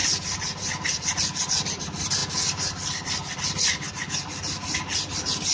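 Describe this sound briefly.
Hand-held sandpaper rubbed back and forth along a split bamboo slat in quick, even strokes, smoothing its sharp edges before painting.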